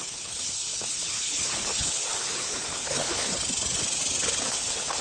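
Steady high-pitched hiss of insects calling in summer grass and weeds, with a few light rustles and ticks of steps through the tall growth.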